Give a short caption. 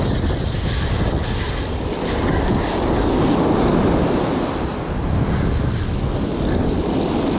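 Wind buffeting the microphone in a loud, uneven low rumble, with ocean surf washing underneath.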